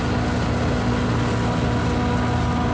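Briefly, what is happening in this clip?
Bizon combine harvester running at a constant, steady speed while cutting and threshing a pea crop that lies flat on the ground.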